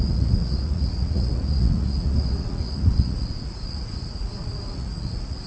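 Distant thunder rumbling low and dying away, with crickets chirring steadily underneath.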